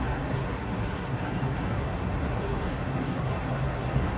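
Diesel locomotives at the head of a loaded coal train approaching, a steady low engine drone over the even rumble of the train.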